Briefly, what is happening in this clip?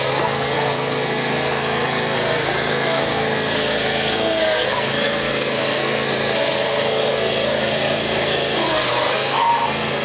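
John Deere zero-turn riding mower's engine running at a steady, even speed while the mower is driven slowly.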